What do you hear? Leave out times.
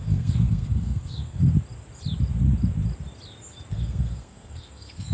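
Wind gusting on the microphone in uneven low rumbles, over small birds chirping: a run of short, evenly spaced chirps and several quick downslurred calls.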